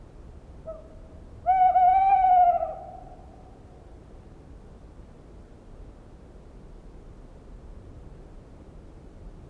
Unnamed Road, Colombier, France - tawny owl singing
Lonely Tawny owl singing in the night. The weather is cloudy, temp 8-10 C°, Gentle breeze on the treetop and on the montain slope. About 50m from me. A place with a narow valley with less noise pollution (beside airplanes!)
Recording Gear : 2 AT4021 in ORTF, Sound Device Mix pre 6. + 3db, 80hz lowcut filter
20 April 2019, 22:30